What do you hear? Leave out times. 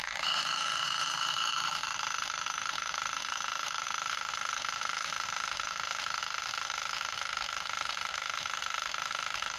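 Bucherer travel alarm clock's alarm ringing.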